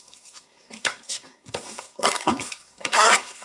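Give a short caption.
Plastic shrink-wrap on a trading card box crinkling and rustling as the box is handled.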